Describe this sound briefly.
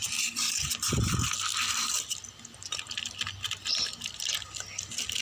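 Unpacking an instrument case by hand: irregular small clicks, rattles and rustles as parts and plastic packets are handled.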